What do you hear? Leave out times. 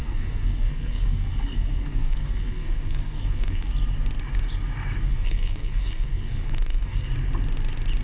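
Pickup truck driving slowly, heard through a camera strapped to its outside: a steady low rumble of engine, tyres and air noise.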